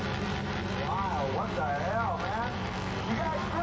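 Loud live concert sound over a stage PA: a steady low drone, with a pitched sound swooping up and down several times from about a second in.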